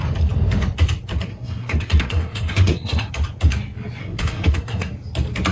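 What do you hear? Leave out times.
Typing on a computer keyboard: quick, faint, irregular key clicks in runs, broken by short pauses.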